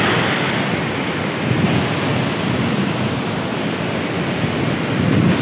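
Koel river in flood rushing over the rock at the Sugga Bandh waterfall, a steady rush of water. Wind buffets the microphone, gusting more strongly near the end.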